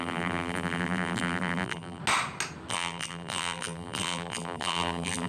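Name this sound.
hammer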